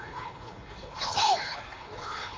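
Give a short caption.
Children's voices in the background.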